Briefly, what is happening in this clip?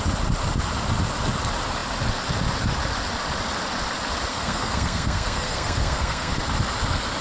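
Shallow stream running and splashing over rocks and small cascades: a steady hiss of rushing water.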